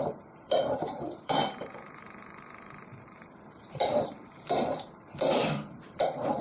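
Short sharp knocks of a utensil against a ceramic bowl while chopped mushroom pieces are handled: about seven clicks, three close together, a pause of about two seconds, then four more.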